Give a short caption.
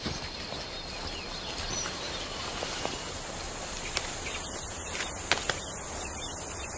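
Forest ambience: a steady high-pitched insect trill.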